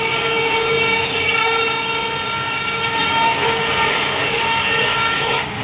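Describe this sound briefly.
Sawmill edger running and sawing an old two-inch board: a loud, steady machine drone with a hum of steady tones under a sawing hiss.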